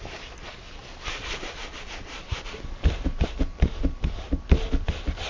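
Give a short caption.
Damp paper towel rubbed back and forth over a stretched canvas in quick repeated strokes, blending a thin wash of yellow-tinted white acrylic paint into the background.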